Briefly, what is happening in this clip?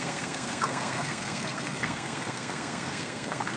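Steady, even rushing noise like running water, with a few faint clicks.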